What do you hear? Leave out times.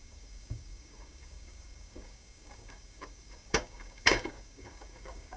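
Scattered plastic clicks, taps and scrapes as a screwdriver and hands work the plastic bumper off a Roomba Discovery robot vacuum.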